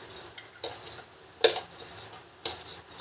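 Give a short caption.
Clear plastic bowl of a hand-pull vegetable chopper knocked and scraped against a steel bowl while chopped onion is emptied out.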